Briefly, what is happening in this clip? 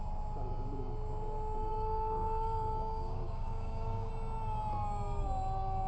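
Electric motor and propeller of a small RC flying wing whining steadily overhead.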